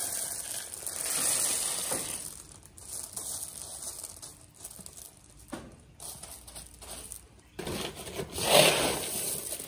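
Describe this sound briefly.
Expanded clay pebbles poured from a plastic pot into a grow bed, rattling and trickling in several pours.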